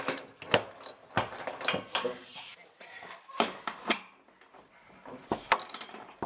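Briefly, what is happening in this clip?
Socket ratchet wrench clicking in short, irregular runs as it tightens a bolt through a steel sliding-door rail bracket.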